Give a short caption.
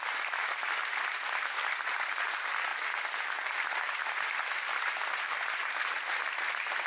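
A crowd applauding, many hands clapping in a dense, steady patter, with whistling from the audience mixed in.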